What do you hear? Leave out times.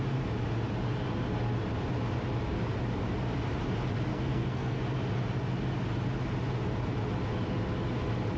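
Air Tractor 802's turboprop engine and propeller running steadily in flight, heard inside the cockpit as a loud, even drone with a strong low hum.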